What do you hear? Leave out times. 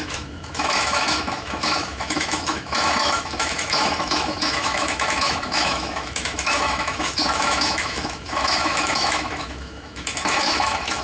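Manual chain hoist being worked by hand.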